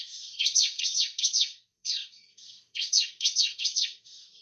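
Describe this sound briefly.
Bar-winged prinia (ciblek) singing.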